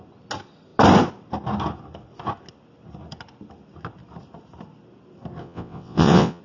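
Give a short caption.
Scattered small clicks and knocks of a 3D printer's hot-end carriage and its cables being handled, with a few louder sharp snaps.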